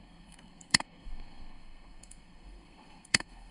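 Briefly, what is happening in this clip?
Sharp clicks of a computer mouse and keyboard during code editing.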